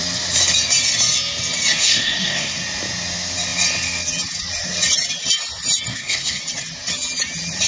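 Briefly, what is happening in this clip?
Homemade RC robot's spinning saw blade cutting through weeds and brush: a steady motor hum with a high rasp as the blade bites into stems.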